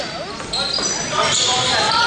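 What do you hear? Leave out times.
A basketball bouncing on a hardwood gym floor, with sneakers squeaking and players' and spectators' voices calling out, all echoing in a large gymnasium.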